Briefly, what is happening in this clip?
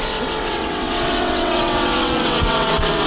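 Radio-controlled scale model of a Nakajima Ki-84 Hayate fighter flying past overhead, its engine and propeller droning steadily.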